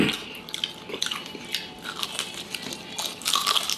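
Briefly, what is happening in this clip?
Chewing and crunching of crispy fried pork knuckle (crispy pata) as two people eat by hand, with many small clicks and mouth smacks and scattered knocks of food and fingers on a glass dish.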